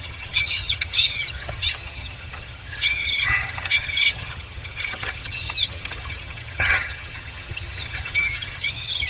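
A flock of gulls calling, with many short high calls that rise and fall in pitch and overlap in quick clusters. Steady wind rumble on the microphone sits beneath them.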